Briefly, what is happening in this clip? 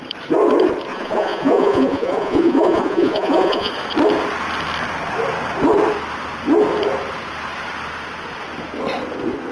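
Šarplaninac puppies, about two months old, giving short yaps and barks in irregular runs.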